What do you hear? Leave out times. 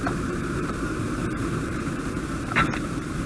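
Fire engine's engine running steadily, heard from inside the cab.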